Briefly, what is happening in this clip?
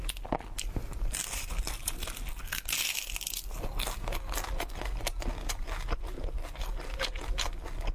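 Close-miked crunching bites and chewing of a crispy fried pastry roll, full of small irregular crackles.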